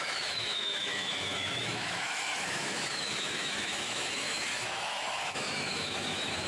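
Electric angle grinder with a cut-off disc cutting through the sheet steel of a steel cupboard, a loud steady grinding hiss with a high whine that dips in pitch and recovers about three times as the disc bites into the metal.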